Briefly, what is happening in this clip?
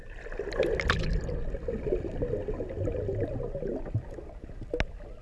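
Muffled underwater sound picked up by a camera in a waterproof housing.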